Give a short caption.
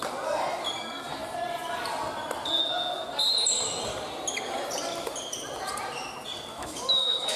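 Family badminton play in a large, echoing gym hall: short high squeaks of sneakers on the wooden floor, sharp taps of rackets hitting shuttlecocks, and a background hum of many players' voices.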